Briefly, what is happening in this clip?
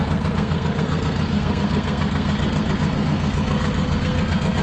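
Fishing boat's engine idling steadily, a low, rapid, even chugging.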